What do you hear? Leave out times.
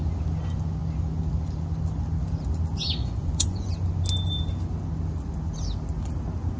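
Small birds chirping in short, scattered calls.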